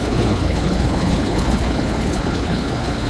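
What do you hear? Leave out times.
Steady background din of a busy exhibition hall: an even low rumble with indistinct noise over it and no distinct events.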